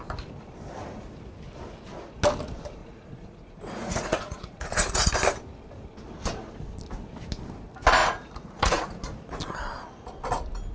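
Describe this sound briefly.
Kitchen utensils clinking and scraping against a mixing bowl while cream cheese frosting is worked: irregular knocks and short scrapes.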